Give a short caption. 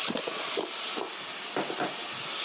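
Chopped onion, garlic and carrot sizzling in a stainless steel frying pan, a steady hiss, while a metal spoon and wooden spatula stir them and scrape in a spoonful of gochujang, giving scattered sharp clicks and knocks against the pan.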